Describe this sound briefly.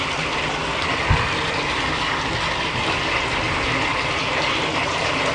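Bathtub tap running steadily into a tub already full of water, an even rush of water.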